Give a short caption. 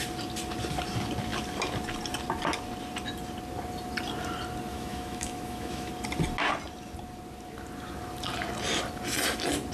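A wooden spoon stirring wet curry rice in a glass bowl: scraping, with sharp knocks and clinks of the spoon against the glass now and then. A steady hum runs underneath.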